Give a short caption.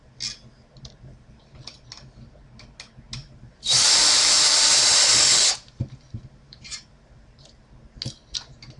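Cordless drill spinning out the screws that hold a CPU cooler to a motherboard.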